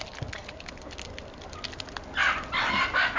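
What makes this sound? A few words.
chicken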